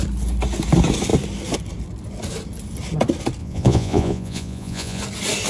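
A teakettle in a plastic bag being handled out of a cardboard box: a few light knocks and clicks of the kettle and box, with the plastic wrapping rustling.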